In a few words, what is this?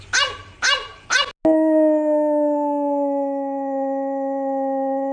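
dog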